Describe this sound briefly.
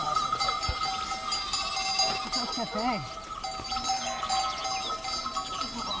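Many bells on a moving herd of goats ringing and jangling continuously.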